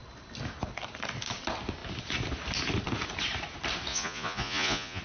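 Pages of a thin paperback picture book rustling as the book is handled and flipped through, a run of soft, irregular crinkles and taps.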